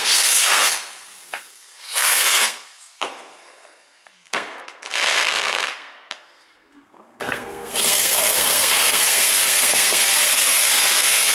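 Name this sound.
fireworks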